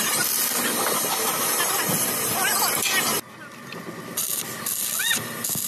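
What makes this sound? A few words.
arc welding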